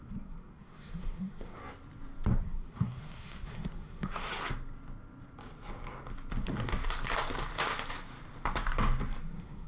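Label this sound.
card pack wrapper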